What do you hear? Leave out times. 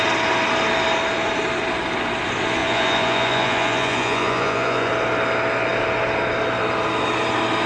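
Farm tractor's diesel engine running steadily under heavy load while towing a trailer through deep mud.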